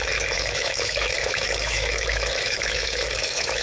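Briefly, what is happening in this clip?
Shallow mountain stream running over rocks: a steady, even babble and trickle of water.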